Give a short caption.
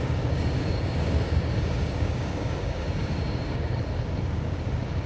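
Train of empty freight wagons rolling past with a dense rumble and the clatter of wheels over the rails.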